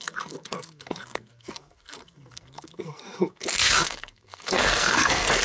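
A woman eating nachos noisily: crunching and chewing tortilla chips with wet mouth sounds. There is a loud burst of crunching about three and a half seconds in, then heavy continuous crunching as the chips are tipped into her mouth.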